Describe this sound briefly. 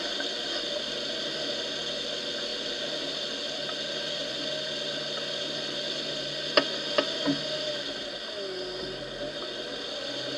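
Off-road vehicle engine running as it drives along a muddy, puddled forest track, its pitch rising and falling with the throttle.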